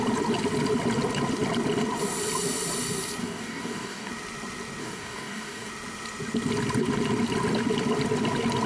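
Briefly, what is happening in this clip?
Scuba diver breathing through a regulator underwater.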